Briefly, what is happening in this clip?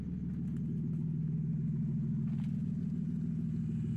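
Toyota Aristo's inline-six engine idling steadily after a cold start.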